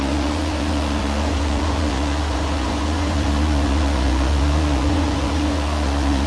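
Steady low hum with a constant higher tone over an even background hiss.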